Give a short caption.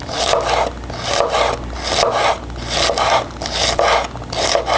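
Kitchen knife chopping fresh green beans into short pieces on a wooden cutting board.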